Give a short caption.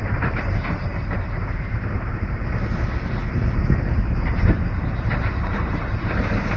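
Case crawler excavator's diesel engine running steadily under load as it digs, with occasional sharp knocks.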